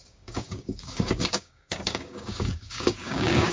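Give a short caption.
A series of clicks and taps from a plastic-wrapped wooden picture frame being turned over and handled on a table.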